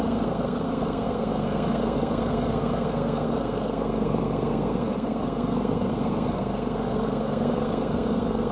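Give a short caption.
Small engine of a homemade single-ski snow scooter running steadily under way across snow.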